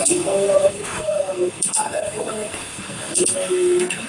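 Computer mouse clicking, a few quick clicks at a time in three clusters: at the start, about two seconds in, and about three and a half seconds in.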